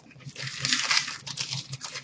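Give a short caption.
A hockey card pack's wrapper being torn open and crinkled.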